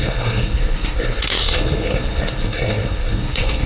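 Plastic clicking and ratcheting of a LEGO toy fire truck's ladder as it is pulled up and its sections slid out, with a louder rattle about one and a half seconds in.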